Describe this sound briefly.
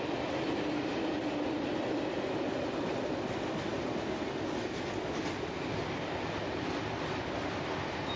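Freight train wagons rolling past at speed in a steady rumble, with a few wheel clacks over the rail joints.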